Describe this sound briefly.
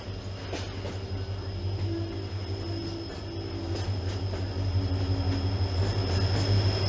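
Train wheels squealing in one long, steady high note over a deep rolling rumble. This is flange squeal, the sign of the wheels grinding round a tight curve of the mountain line.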